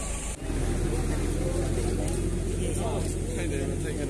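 Several people talking indistinctly, voices overlapping, over a steady low rumble; the sound dips and changes briefly about half a second in.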